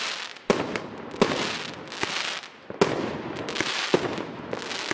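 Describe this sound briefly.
A 25-shot fireworks cake with 30 mm tubes firing its shots in quick succession.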